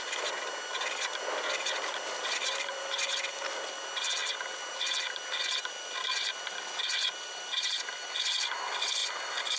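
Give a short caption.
Pencil scratching short tick marks on the bare face of a Scottish elm platter, drawn along a ruler.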